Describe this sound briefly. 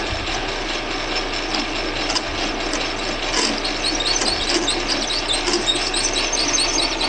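Atlas metal lathe running with its chuck spinning while a parting tool is fed into brass bar stock to cut off a piece, a steady motor-and-drive hum under the noise of the cut.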